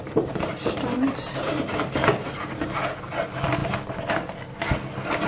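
Cardboard and stiff plastic packaging handled by hand: irregular rustling, sliding and scraping with scattered light clicks as a cardboard backdrop insert and a plastic figure stand are taken out of an action figure box.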